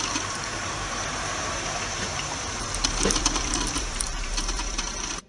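Kitten purring steadily close to the microphone, with a few small licking clicks in the middle; the sound cuts off suddenly near the end.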